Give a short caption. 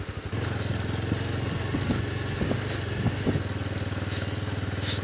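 Steady low drone of a small vehicle engine running at low speed.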